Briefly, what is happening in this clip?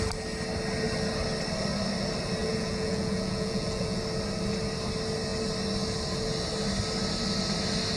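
Jet engines of an Airbus A320-family airliner running as it rolls onto the runway before take-off, a steady whine and hiss that grows gradually louder.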